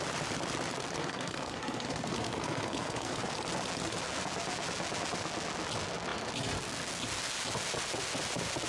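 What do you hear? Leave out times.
Fireworks barrage of rising comets and fountain effects, a continuous dense crackling and popping.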